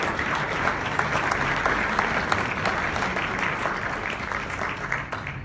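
An audience applauding in a large room, many hands clapping together. The clapping thins out and dies away near the end.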